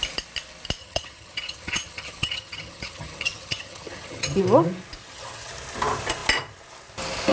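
Sliced onions sizzling in hot oil in a frying pan while a spatula stirs them, with many sharp clicks and scrapes of the spatula against the pan. The sizzle dips briefly near the end, then comes back steadier and louder.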